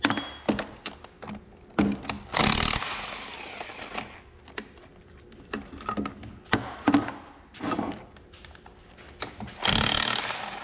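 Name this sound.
impact wrench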